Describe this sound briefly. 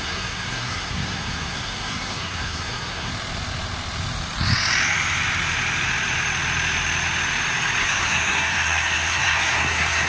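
Diesel engines of an Eicher 650 and a John Deere 4WD tractor running steadily under load as they pull cultivators through soil.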